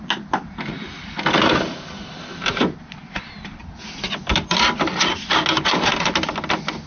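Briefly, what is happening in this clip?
Handling noise of a DVD being set into the open disc tray of a Philips DVD/VCR combo player: a run of sharp plastic clicks and knocks, with a couple of short scraping bursts.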